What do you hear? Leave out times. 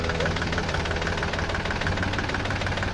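Kubota L1-205 Sunshine tractor's engine running steadily while its rear-mounted rotary tiller works the soil.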